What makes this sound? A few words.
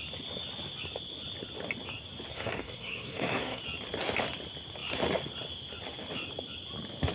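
insects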